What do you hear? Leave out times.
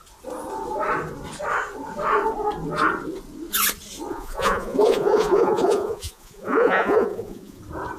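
Dogs making short, irregular vocal sounds, with scattered sharp clicks and rustles.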